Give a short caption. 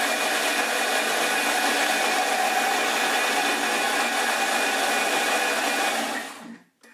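Thermomix TM31 running at speed 7, its blade chopping lemon zest into the liquid lemon curd mixture with a loud, steady whir.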